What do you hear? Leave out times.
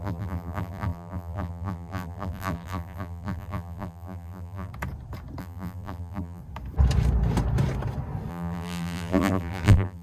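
Spatula stirring in a bowl, making many small irregular ticks and scrapes against the bowl.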